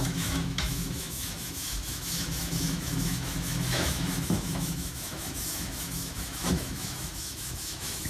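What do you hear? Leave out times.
Sponge-tipped applicator of a liquid glide-wax bottle scrubbed back and forth along a cross-country ski's base, working the liquid wax in over fluoro powder, in repeated strokes with a few light knocks.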